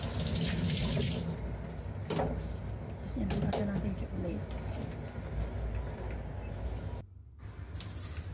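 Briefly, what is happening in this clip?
Kitchen knife cutting lotus root into chunks by hand, the pieces dropping into a plastic colander, with a few sharp knocks.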